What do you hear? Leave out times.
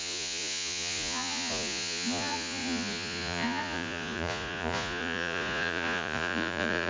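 E353 series electric train moving slowly along the platform, its wheel and rail noise growing steadily louder.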